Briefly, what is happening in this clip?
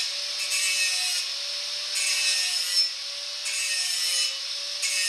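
Corded angle grinder running with a steady high whine, its abrasive disc cutting and grinding the steel of an S10 truck frame rail, throwing sparks.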